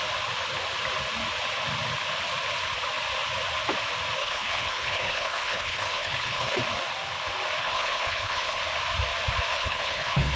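Steady, soft rush of a small stream's running water. Near the end a louder low sound cuts in.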